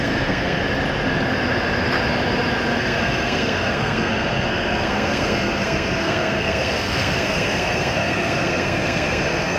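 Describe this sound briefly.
W7 series Shinkansen pulling into the platform and slowing to a stop: a loud, rushing rolling noise with a motor whine that glides steadily down in pitch as the train slows.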